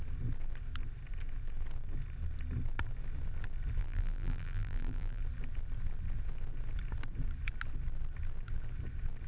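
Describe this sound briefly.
Muffled low rumble and wind buffeting from a vehicle driving over a rough dirt and gravel road, picked up by a GoPro Hero 3 mounted on the hood, with scattered sharp ticks.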